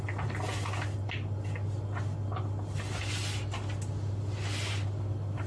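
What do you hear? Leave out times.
Kitchen handling sounds of pizza toppings being arranged: scattered light clicks and taps and short soft rustles, over a steady low hum.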